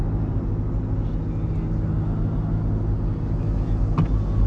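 Steady low drone of a car's engine and road noise inside the cabin while driving, with a brief click about four seconds in.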